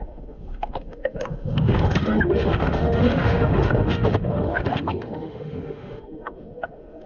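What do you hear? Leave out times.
Scuba diver breathing through a regulator, heard underwater.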